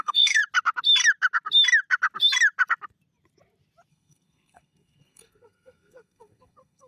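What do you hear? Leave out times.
Gray francolin calling at close range.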